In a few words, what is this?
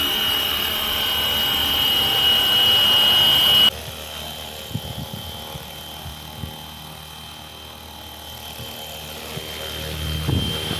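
RC helicopter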